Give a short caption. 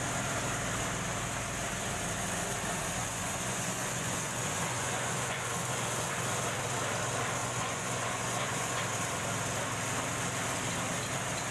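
Belt-driven sugarcane juice press running steadily, its drive motor and crushing rollers giving a constant low mechanical hum.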